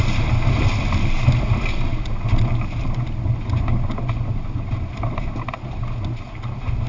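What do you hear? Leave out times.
Car driving off-road over rough stony ground, with a steady low rumble and small knocks from the bumpy track.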